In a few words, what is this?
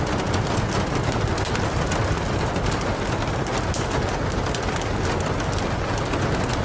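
rain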